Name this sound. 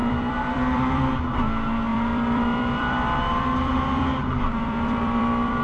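rally car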